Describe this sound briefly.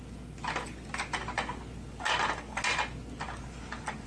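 Hard plastic toy parts clicking and clattering in irregular bursts as a toy jet and small figure are handled.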